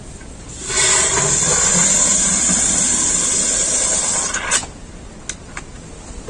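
Water jetting out of a venturi nozzle with a steady, high hiss that starts about a second in and cuts off after about four seconds; a few faint clicks follow.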